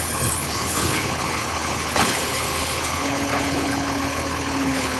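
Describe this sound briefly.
Iveco side-loading garbage truck's diesel engine running as it moves up to the bins, with a low hum that comes and goes. Three loud hisses of the air brakes sound.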